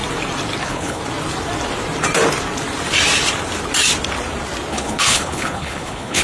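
A metal spatula scrapes and clanks against a large steel karahi wok as chicken and yogurt are stirred, about six strokes, the loudest about two and a half seconds in. A steady sizzle from the cooking sauce runs underneath.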